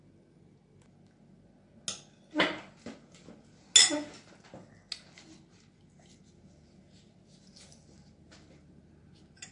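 A metal spoon clinking and scraping against dishes and a steel baking pan. A short run of knocks comes about two and a half seconds in, the two loudest about a second and a half apart, then a few faint ticks near the end.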